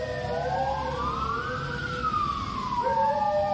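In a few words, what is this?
siren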